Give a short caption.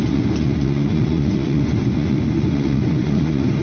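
Steady low rumble of a Boeing 737-800's engines and airflow, heard from a window seat inside the cabin in flight.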